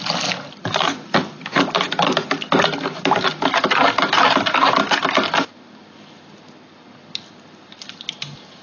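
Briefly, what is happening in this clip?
Wet mixing sounds in a stainless steel bowl.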